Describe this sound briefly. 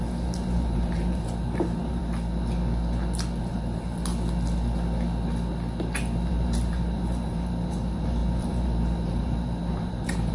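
Close-miked chewing and mouth sounds of eating fried chicken and rice, with scattered sharp clicks, over a steady low hum.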